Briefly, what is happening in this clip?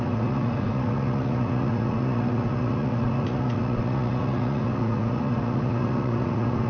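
Steady low electric hum of running shop machinery, with a few faint light ticks.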